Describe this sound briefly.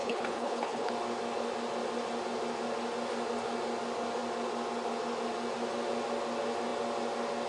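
Steady machine hum in a metal workshop: a fan-like whir with several steady tones, unchanging throughout.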